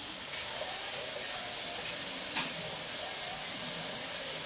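Skillet of meatballs in onion gravy sizzling steadily on a gas burner, with one short click about two and a half seconds in.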